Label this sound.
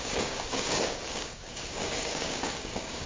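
plastic wrapping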